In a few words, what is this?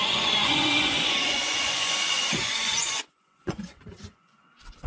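drill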